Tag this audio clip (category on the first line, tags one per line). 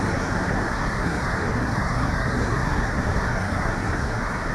Soundscapes > Nature
modified-soundscape
field-recording
raspberry-pi
Dendrophone
data-to-sound
soundscape
sound-installation
artistic-intervention
nature
weather-data
phenological-recording
alice-holt-forest